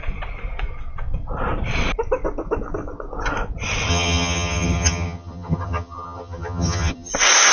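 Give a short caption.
Intermittent quiet hissing and scrapy handling noises at a microsoldering bench.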